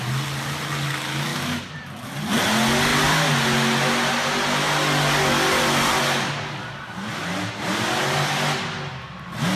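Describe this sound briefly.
Monster truck engine revving hard and dropping back again and again.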